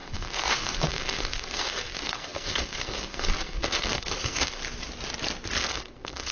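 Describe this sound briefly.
Bubble wrap and plastic bags crinkling and rustling as hands unwrap packaging, in irregular crackles with a few louder crunches.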